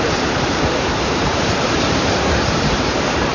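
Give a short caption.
Pacific surf breaking and washing among shoreline rocks: a steady rush of waves.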